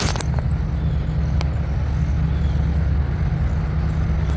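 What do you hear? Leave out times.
Steady low outdoor hum, such as distant traffic or a running machine.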